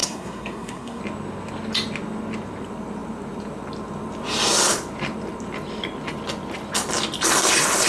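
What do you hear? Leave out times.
Close-miked eating sounds: a spoon and chopsticks clicking against bowls many times, chewing, and several longer noisy slurps of rice noodles.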